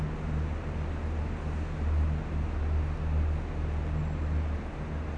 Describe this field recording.
The very noisy Tours station atmosphere. The diesel engines flood the huge station with a heavy drone sound. After a walk in the station, I buy a ticket in the office, and I go out near the fountain.